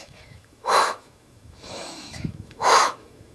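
A woman breathing hard in time with a plank exercise: two short, forceful breaths about two seconds apart, with a softer breath between them.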